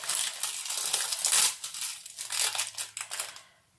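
Rustling and crinkling as processed cheddar slices are handled and torn into small pieces over a dish of macaroni, loudest about one and a half seconds in and stopping near the end.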